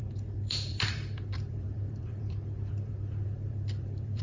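Two sharp clicks about a third of a second apart, from the metal case of a vintage Bulova wristwatch being opened to reach its movement, with faint small ticks from handling afterwards.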